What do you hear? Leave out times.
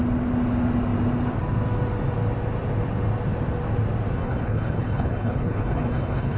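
Tractor engine running steadily under load while pulling a John Deere round baler that picks up hay, heard from inside the cab as a continuous drone with machine hum.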